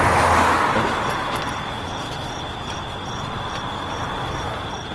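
Night insect ambience: crickets chirping in an even pulse of about two to three chirps a second over a thin steady high trill and a soft hiss. A brief rush of noise comes first and is the loudest part.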